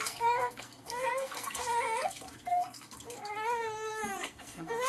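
Newborn baby crying in a string of short, high-pitched wails, about six in all, the longest about three and a half seconds in. Water splashes in the basin as her head is rinsed.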